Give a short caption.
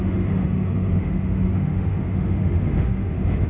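Cabin noise inside an Airbus A320 rolling on the ground after landing: a loud, steady low rumble from the wheels and airframe, with the engines' hum holding a few faint tones that drift slightly in pitch.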